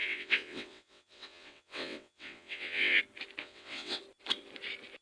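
Scottish fold kitten clawing and biting at a cover, making faint, irregular bursts of rustling and scratching.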